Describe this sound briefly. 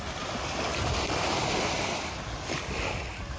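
Small waves washing onto a sandy beach, with wind rumbling on the microphone.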